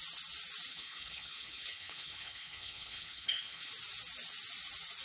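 Chopped onion, carrot, cauliflower and tomato sizzling steadily in hot oil in a nonstick frying pan.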